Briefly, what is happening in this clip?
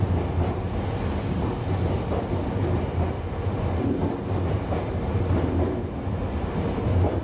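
Nankai 8300-series electric train pulling out.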